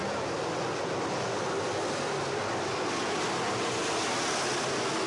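A field of dirt-track late model race cars with crate V8 engines running laps together: a steady, blended engine drone with no break.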